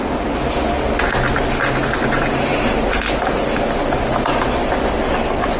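Scattered small clicks and ticks of a screwdriver working the screws of a plastic laptop bottom cover, the sharpest click about three-quarters of the way through, over a near-silent room.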